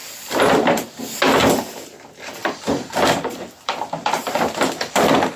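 Clear plastic packaging rustling and crinkling as it is handled, in a few irregular bursts.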